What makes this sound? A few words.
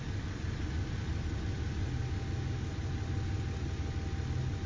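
diesel locomotive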